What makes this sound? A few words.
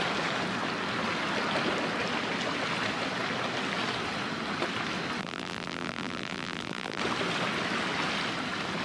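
waves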